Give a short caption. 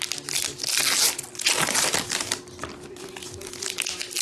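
Foil Pokémon Vivid Voltage booster-pack wrappers crinkling and tearing as packs are ripped open one after another and the cards slid out, in irregular bursts.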